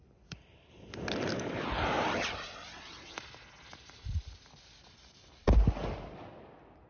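Lesli Cuby Blizzard firecracker (Kanonenschlag) spraying sparks with a rushing hiss that swells and then fades. About five and a half seconds in it goes off in one sharp, very loud bang that dies away over a second or so.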